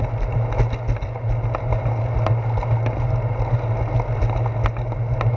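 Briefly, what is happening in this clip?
Bicycle rolling along a concrete sidewalk, heard through a handlebar-mounted camera: a loud, steady rumble of tyre and frame vibration with many small clicks and rattles.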